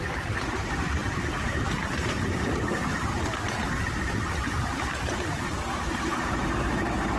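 A 7¼-inch-gauge ride-on miniature railway train rolling along its track, heard from a passenger car as a steady low rumble with a few faint clicks.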